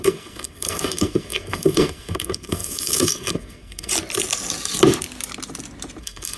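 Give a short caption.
Fingernails picking and scratching at stickers on a thin clear plastic box and peeling them off, with irregular clicks, scratches and crinkles of the plastic and a few quiet pauses.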